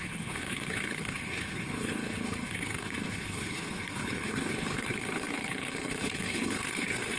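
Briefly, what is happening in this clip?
Motorcycles riding in a large group, sportbikes and dirt bikes, heard from a moving bike: a steady roar of engines and road noise.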